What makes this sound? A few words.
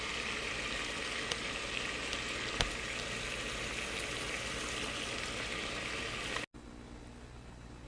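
boiling liquid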